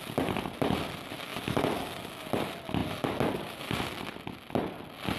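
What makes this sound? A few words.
fireworks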